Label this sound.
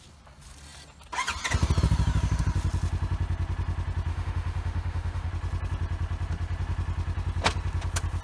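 engine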